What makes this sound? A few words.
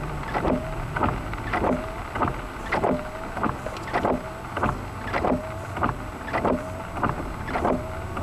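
turn signal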